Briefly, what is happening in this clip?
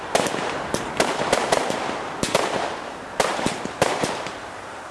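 Category 2 and 3 consumer fireworks going off in quick succession at a display.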